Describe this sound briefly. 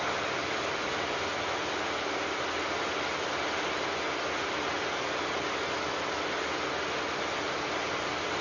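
Richpeace 20-head flat embroidery machine stitching at 1200 RPM, all heads running at once: a loud, steady mechanical running noise that goes on at an even level without a stop.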